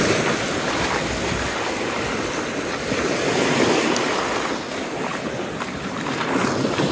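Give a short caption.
Small waves washing in over shallow sand.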